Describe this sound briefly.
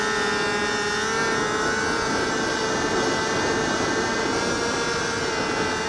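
HobbyZone Delta Ray RC plane's electric motor and propeller whining in flight, heard from the camera mounted on the airframe, over a rush of wind.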